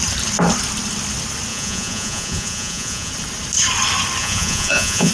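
Batter-coated boneless chicken pieces deep-frying in hot oil in a pan, sizzling steadily; the sizzle flares up about three and a half seconds in as another battered piece goes into the oil. A metal spoon clinks sharply a few times, loudest about half a second in.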